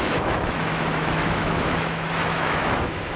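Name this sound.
wind noise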